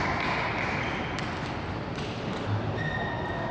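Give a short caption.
Table tennis ball being struck by rubber-faced bats and bouncing on the table during a rally, in sharp clicks, some with a short high ping.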